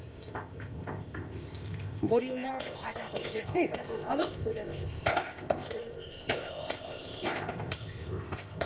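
Metal spatula stirring and scraping bori (lentil dumplings) frying in oil in an aluminium kadai, with repeated clinks and knocks against the pan and sizzling. The dumplings are then scooped out onto a steel plate.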